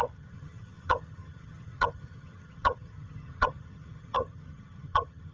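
A watercock gives a regular series of short calls, each falling sharply in pitch. There are about eight in a row, a little under a second apart and speeding up slightly.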